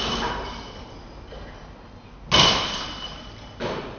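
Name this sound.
disc golf basket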